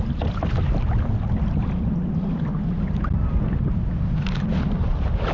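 Wind rumbling on the microphone over the sound of water around a sea kayak, with a few short clicks near the start and again after the middle.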